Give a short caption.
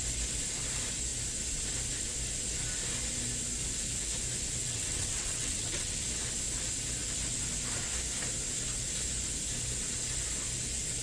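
Steady low mechanical hum with a constant faint high whine, unchanging throughout, with a few soft rustles of foam-backed headliner fabric being laid and smoothed onto the board.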